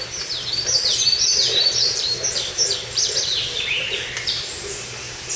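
A songbird singing a long, rapid run of quick, sliding high notes for about four and a half seconds, loudest a second or two in.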